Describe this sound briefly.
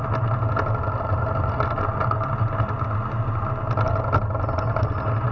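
A drift trike rolling fast down an asphalt road: a loud, steady hum of the wheels on the road surface, with frequent small rattles and knocks from the frame.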